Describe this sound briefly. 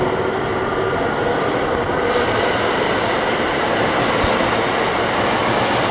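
Electric train pulling away and gathering speed.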